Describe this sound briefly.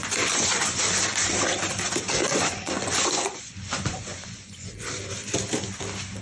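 Handling noise.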